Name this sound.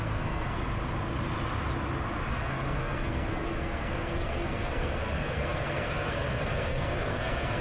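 jet engine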